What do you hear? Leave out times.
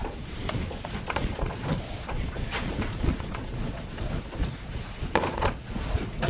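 Felt whiteboard eraser rubbing across a whiteboard, wiping off marker writing in repeated strokes, with a few short knocks along the way.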